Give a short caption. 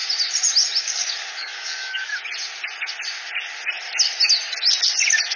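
Reed warblers singing in a busy, continuous run of short, harsh, chattering notes, with a few clearer whistled notes, over a faint steady background hiss.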